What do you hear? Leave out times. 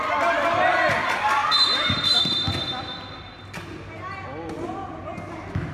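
A basketball bouncing on a hard court under many overlapping, indistinct voices of children and spectators calling out.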